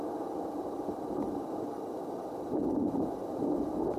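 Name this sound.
seashore ambience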